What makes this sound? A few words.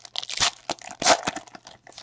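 plastic wrapper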